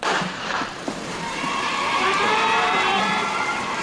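A starting gun fires once, a sharp crack about a quarter second in, sending the sprinters off in a 100 m start. Spectators then shout and cheer, growing louder from about one and a half seconds in.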